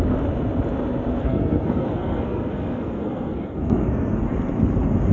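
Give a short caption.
Motorcycle running along the road, a steady engine and road rumble with wind buffeting the microphone.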